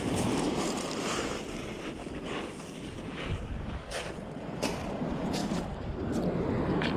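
Wind buffeting the microphone over waves washing up a shingle beach, with a few sharp crunches of footsteps on the pebbles in the second half.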